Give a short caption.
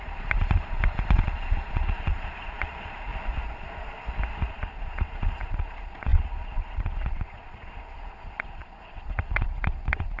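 Mountain bike rolling over a dirt and gravel forest road: rattling clicks from the bike jolting over bumps, tyres crunching on loose gravel, and low wind rumble on the microphone.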